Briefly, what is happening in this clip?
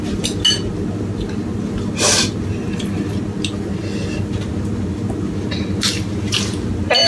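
Chopsticks and a spoon clinking now and then against a large bowl of noodle soup.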